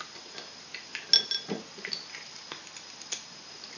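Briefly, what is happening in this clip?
A kitten chewing dry filled kibble: quiet, irregular crunches, with an occasional light clink of kibble or teeth against the ceramic plate.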